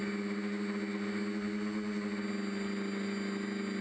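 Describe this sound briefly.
TBS Discovery quadcopter's DJI electric motors and propellers, heard from the GoPro on its frame.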